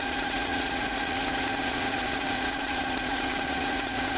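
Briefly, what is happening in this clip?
The ultralight's 16-horsepower paramotor engine running with its propeller turning, a steady buzzing drone.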